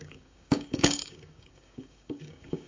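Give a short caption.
Light metallic clicks and clinks from hand work on a jointer cutterhead assembly: a clamp pressing a bearing onto the shaft, and circlip pliers fitting a retaining ring into the bearing housing.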